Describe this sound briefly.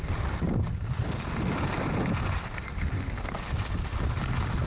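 Wind buffeting the microphone while skiing downhill, mixed with skis hissing and scraping over packed snow; the noise swells and dips unevenly.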